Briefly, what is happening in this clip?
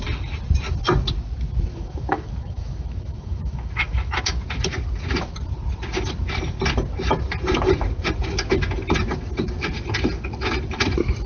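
Socket ratchet clicking in quick runs of ticks as a bolt on the front brake caliper bracket is wound in by hand.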